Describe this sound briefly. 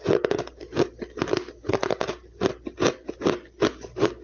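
Refrozen powdery ice being bitten and chewed close to a clip-on microphone.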